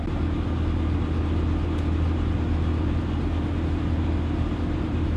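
Steady low mechanical hum that does not change throughout, with one faint tick about one and a half seconds in.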